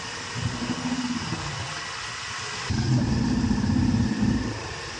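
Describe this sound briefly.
Engines of a group of motorcycles, among them a Royal Enfield Bullet, riding along a street.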